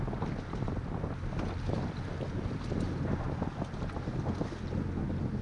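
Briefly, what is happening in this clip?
Wind buffeting the microphone on an open boat, steady and rough, over water lapping and splashing around the hull.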